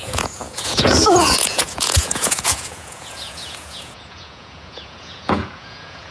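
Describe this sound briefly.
Footsteps on dry grass.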